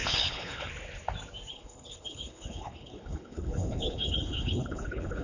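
Outdoor bush ambience: small birds chirping in short repeated high notes over a steady high insect drone. A fast pulsing trill joins in the second half, and a low rumbling noise grows louder about three and a half seconds in.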